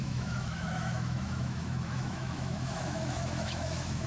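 A steady low motor hum, like an engine idling nearby, with faint higher wavering sounds over it about a second in and again near the end.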